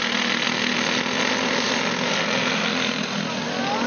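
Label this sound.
go-kart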